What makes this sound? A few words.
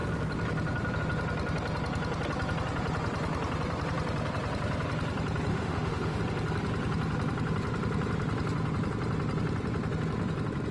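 walking tractor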